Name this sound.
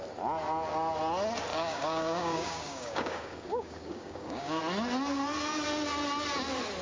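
RC car engine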